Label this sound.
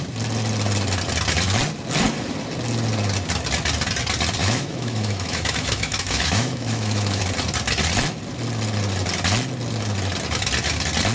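car engine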